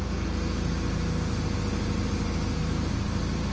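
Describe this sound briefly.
Heavy machine's engine idling steadily, a low, even hum.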